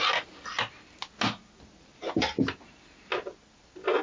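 A cord being handled and its plug pushed into the socket on a rotary attachment's motor. There are a few faint rustles and small clicks, the sharpest about one and a half seconds in.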